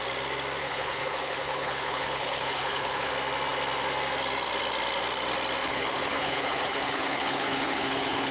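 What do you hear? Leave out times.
Claas Jaguar forage harvester chopping maize, a loud dense machine sound with a steady hum.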